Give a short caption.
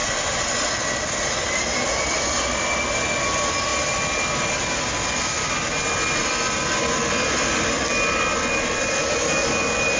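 Jet airliner engines running on the runway.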